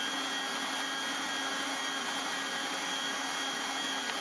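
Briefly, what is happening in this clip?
Household stand mixer's motor running steadily at its top speed, a constant hum with a high whine, as it kneads a very wet pizza dough.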